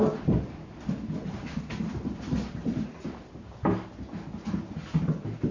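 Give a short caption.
Young puppies playing and tugging at a towel, giving short whimpers and yips among scuffling and the small clicks of paws and claws on the mat and tile floor.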